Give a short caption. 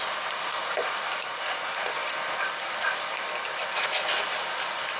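Rubber tire being worked by hand onto the rim of a hammer-tone-painted wheel from a Porter-Cable 7724 portable band saw: close-up rubbing and scuffing with many small sharp clicks and taps.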